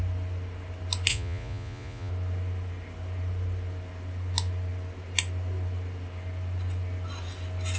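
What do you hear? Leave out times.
Keystrokes on a computer keyboard and mouse clicks, in scattered bursts of quick taps, as a volume name is typed in. Under them runs a steady low hum.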